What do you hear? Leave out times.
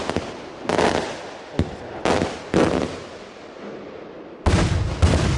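Multi-salute fireworks cylinder shells going off.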